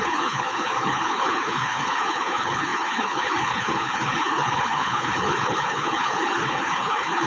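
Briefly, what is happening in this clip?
Steady, even background noise: a continuous hiss with no speech, unchanging throughout.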